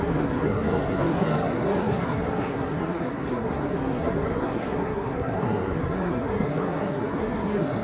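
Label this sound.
car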